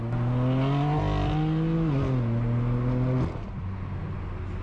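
Straight-piped BMW M4 F82's twin-turbo inline-six pulling at full throttle, very loud, its note climbing steadily with a short dip about two seconds in. About three and a half seconds in it cuts off sharply and falls back to a lower steady drone.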